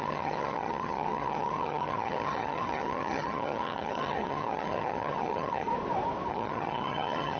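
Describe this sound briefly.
An emergency-vehicle siren in a fast yelp.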